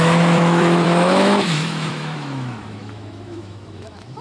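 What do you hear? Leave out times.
A racing car on wet asphalt coming closer at full throttle, its engine note held high and slowly climbing as it grows louder, with tyre noise rising alongside.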